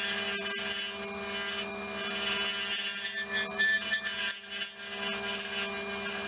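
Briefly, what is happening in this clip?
Lathe running with a carbide insert tool cutting a spinning epoxy-resin blank set with ammunition casings: a steady hissing scrape as resin shavings peel off, over the motor's even whine.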